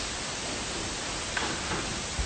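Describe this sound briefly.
Steady hiss of a quiet room's background noise.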